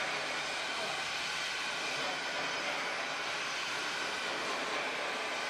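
Steady, loud machine noise with no separate blows or changes: something mechanical running continuously.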